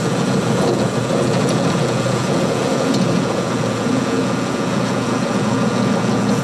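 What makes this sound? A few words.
lathe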